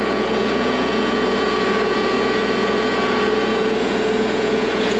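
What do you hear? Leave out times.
Kubota L3301 tractor's three-cylinder diesel engine running steadily under work.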